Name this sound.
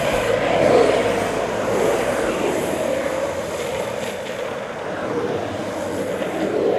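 longboard wheels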